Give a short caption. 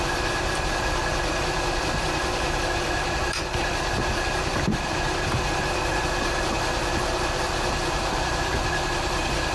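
Scattered metal clicks and knocks from locking pliers and hand tools handling a small plastic fuel pump being worked open.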